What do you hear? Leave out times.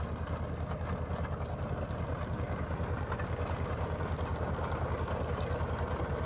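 Mini tractor's diesel engine running steadily under load as it drives a rear-mounted trencher cutting a narrow trench through sandy soil.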